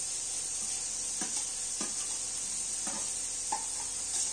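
Chopped onions frying in ghee, sizzling steadily in a pan, while grated paneer is scraped off a steel plate into it with a metal spatula, giving a few short scrapes.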